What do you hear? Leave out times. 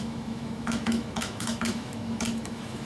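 Keys of a Casio scientific calculator being pressed, a run of soft, irregular clicks.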